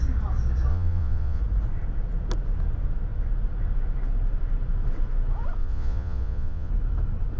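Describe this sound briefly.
Inside the upper deck of a moving London double-decker bus: the engine and road noise make a steady low rumble, with a few sharp clicks and knocks from the bodywork.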